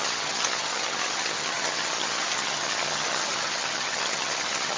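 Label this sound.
rain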